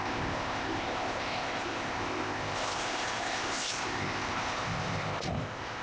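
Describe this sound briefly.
Steady hum and noise of an idling vehicle engine.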